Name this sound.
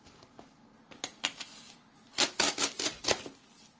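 handling noise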